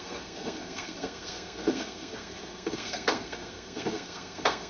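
A handful of faint clicks and light knocks, spaced a second or so apart, from hands working inside a particleboard dresser drawer opening while fitting small plastic drawer-stop screws.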